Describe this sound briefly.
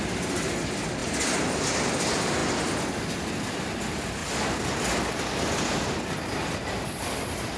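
Freight wagons (covered hoppers and boxcars) rolling past close by: a steady rumble of steel wheels on rail with clacking over rail joints, and brief high-pitched wheel squeals a few times.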